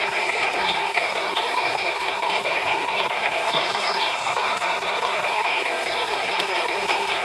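LGB G-gauge model locomotive running steadily along garden track, heard from on board: a steady motor and wheel hum. Short high chirps repeat over it every half second or so.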